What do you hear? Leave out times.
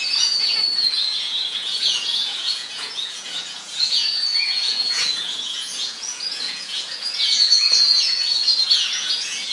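Small finches, zebra finches among them, chirping and calling again and again in short, high, arched notes, with occasional wing flutters.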